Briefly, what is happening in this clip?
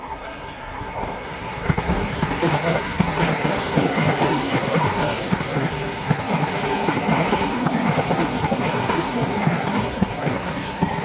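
Electric commuter trains passing close below on the tracks.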